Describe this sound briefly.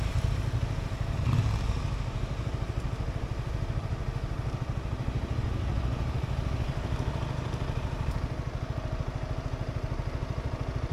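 Yamaha R125's single-cylinder 125 cc four-stroke engine idling steadily while stopped in traffic.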